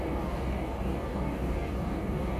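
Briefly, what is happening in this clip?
Steady blizzard wind noise with a low vehicle rumble, in three stretches cut together.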